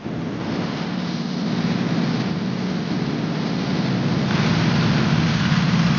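Petrol power trowel running at a steady speed, its small engine humming under the hiss of the rotating blades on wet concrete; it grows louder and brighter about four seconds in.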